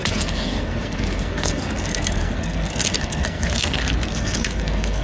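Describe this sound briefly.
Keys and key fobs on a ring clinking and rattling in a hand: a scattering of small faint clicks and taps.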